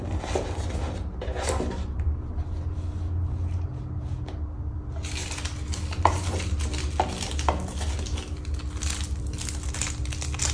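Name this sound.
plastic wrap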